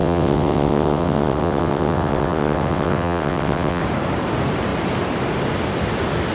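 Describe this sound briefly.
Ocean surf breaking and washing up a sandy beach.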